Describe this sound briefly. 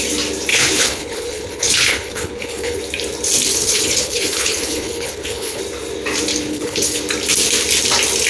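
Water spraying from a handheld shower head onto a wet golden retriever's coat: a steady rush that swells and dips as the spray is moved over the dog.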